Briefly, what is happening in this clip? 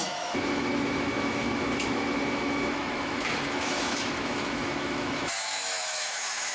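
TIG welding a steel tube frame: a steady electric arc buzz with a held tone, in several separate runs with a few short knocks between them.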